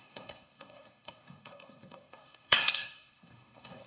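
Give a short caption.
Two pairs of pliers clicking and scraping on a stainless split pin as its legs are bent round to lock a clevis pin: irregular small metallic clicks.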